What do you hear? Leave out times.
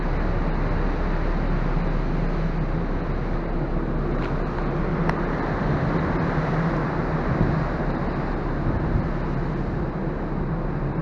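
Steady low drone of a large passenger ferry's engines and machinery heard from an open deck, with wind blowing across the microphone. A few brief knocks stand out.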